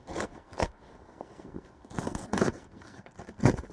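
Cardboard parcel box being cut open with a blade and its flaps pulled apart: several short scrapes and rips of tape and cardboard, the loudest near the end.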